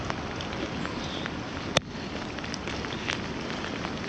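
Steady rain falling on wet pavement, with scattered drop taps and one sharp tap about two seconds in.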